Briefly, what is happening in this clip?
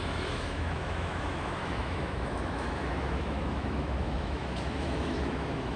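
Athens Line 1 electric train running past below.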